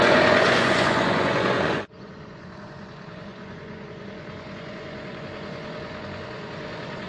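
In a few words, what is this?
vehicle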